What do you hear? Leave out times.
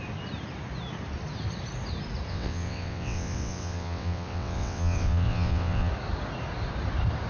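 Small birds chirping in short, high calls over a steady outdoor hiss.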